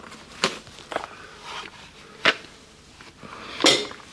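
Four sharp knocks, the last one, near the end, the loudest.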